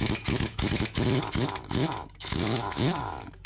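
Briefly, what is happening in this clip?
Heavy 2,000-pound impact gun hammering in a run of short bursts, its pitch rising and falling with each pull, spinning off a dump truck's left-hand-thread lug nuts.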